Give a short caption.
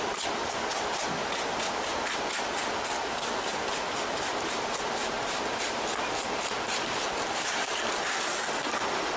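Paintbrush dabbing and stroking paste onto a paper-mache figure.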